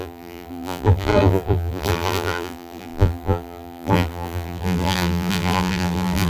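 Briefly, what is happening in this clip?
Cardboard boxes and plastic packaging being cut open and handled.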